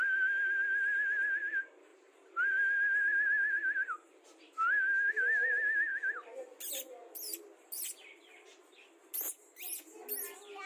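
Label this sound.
whistling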